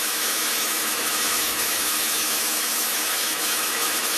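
Kärcher electric pressure washer spraying a hard water jet onto a dirt bike through a homemade jet, a drilled M5 bolt screwed into the hose end. A loud, steady hiss with a faint steady hum underneath.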